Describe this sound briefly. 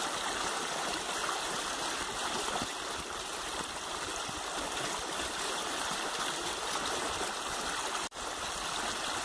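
Shallow stream rushing steadily over rocks, with two momentary dropouts.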